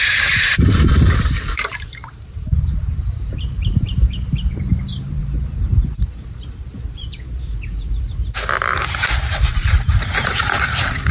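Water from an outdoor hose spigot running into a stainless steel pot, shut off about half a second in. Then a bird chirping in short high notes, and near the end crackling and clicking as a foam tray of salt cod is handled, with one sharp click.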